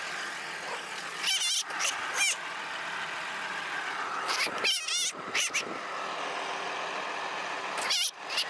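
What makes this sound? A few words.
tractor engine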